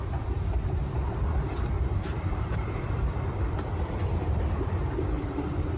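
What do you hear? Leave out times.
A steady, noisy low rumble with no clear tone in it.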